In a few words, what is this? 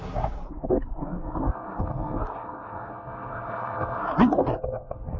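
ocean water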